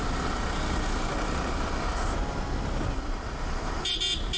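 Wind and road noise of a Yamaha R15 V3 motorcycle riding along, a steady low rush on the microphone. Near the end a vehicle horn toots three short times.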